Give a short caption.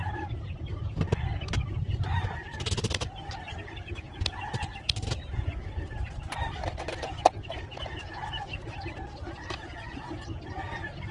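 Chickens clucking on and off in the background, with a dozen or so sharp knocks of handwork on the bamboo cage standing out above them.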